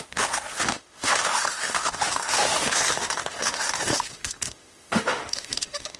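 Stiff plastic blister pack being cracked and peeled off its cardboard backing card, a dense crinkling crackle for about four seconds, then a few sharp clicks as the plastic comes free.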